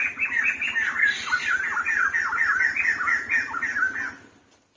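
An animal calling in a fast run of short, falling squawks, about five a second, that stops about four seconds in.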